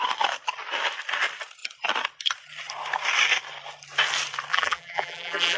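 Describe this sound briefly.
Close-miked biting and chewing of a crunchy, matcha-powder-coated milk-powder chunk.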